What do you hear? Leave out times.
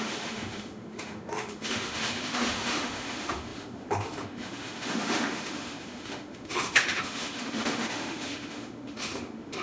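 Ice cubes being added to a large plastic bucket of agua fresca, clattering and knocking against each other and the bucket walls.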